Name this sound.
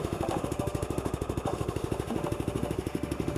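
lawn mower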